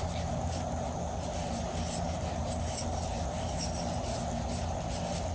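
Crochet hook working yarn: faint light scratches and small ticks as double crochet stitches are worked, over a steady low hum.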